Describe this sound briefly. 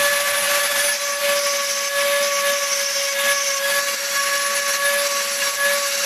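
Dremel rotary tool running at a steady high-pitched whine while its diamond burr grinds between the petals of a rock carving, with a gritty hiss from the stone.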